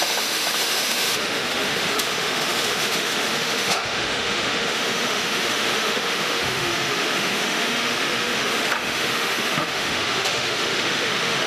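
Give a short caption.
Automated food-factory machinery running: a steady, dense mechanical clatter with a few faint knocks.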